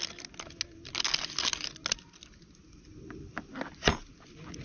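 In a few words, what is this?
crinkling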